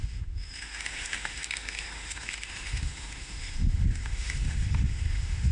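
RC Cat D6T bulldozer's 3D-printed plastic track chains crawling through wet dirt and gravel, with irregular crunching and clicking over a low, uneven rumble.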